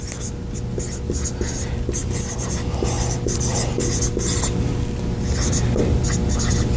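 Dry-erase marker writing on a whiteboard: clusters of short scratchy strokes as letters are drawn, with a few light taps, the loudest about six seconds in.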